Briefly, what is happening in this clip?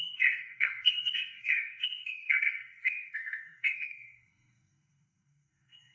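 Yellow-vented bulbul (trucukan) singing.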